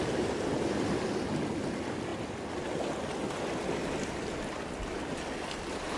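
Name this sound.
ocean waves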